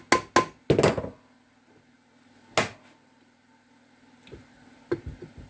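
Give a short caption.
Mallet tapping on the alloy cover of a Zündapp KS600 gearbox casing to work it loose: a few single knocks.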